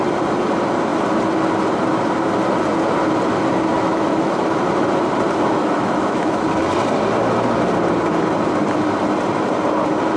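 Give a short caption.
Single-engine light aircraft's piston engine and propeller heard from inside the cabin, running steadily at low power through final approach, touchdown and rollout.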